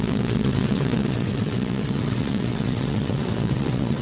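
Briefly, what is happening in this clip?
A Martin B-26 Marauder's twin Pratt & Whitney R-2800 radial engines run as the bomber taxis.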